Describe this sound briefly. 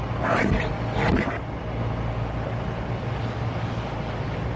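A phone's microphone bumped and rubbed during handling: a sharp knock.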